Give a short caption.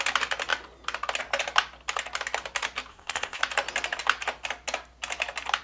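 Computer keyboard typing in quick runs of keystrokes.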